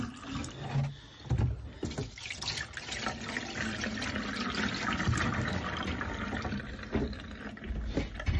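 Pink RV antifreeze running from the faucet and then poured from a jug, splashing into the sink and down the drain to fill the trap against freezing. A few light knocks come through the pouring.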